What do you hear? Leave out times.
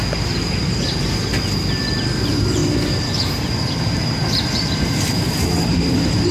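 Outdoor background: a steady high-pitched insect drone over a low rumble.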